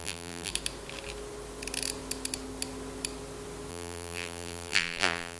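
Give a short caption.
Small scattered clicks and scratches from a hand-held hot glue gun being triggered and a paper cone being turned, over a faint steady hum.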